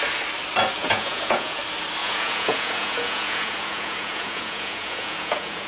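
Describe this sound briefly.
Oxtail pieces sizzling in hot oil in a frying pan as they are stirred with a plastic slotted spoon.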